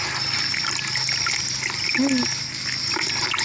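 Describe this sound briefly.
Water splashing and dripping in a plastic bucket as a hand stirs through floating water plants and lifts out a caught climbing perch, with small sharp splashes and clicks throughout.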